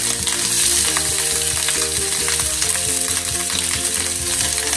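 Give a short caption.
Chopped vegetables sizzling steadily in hot ghee in a ceramic frying pan as they are tipped in and pushed about with a spatula.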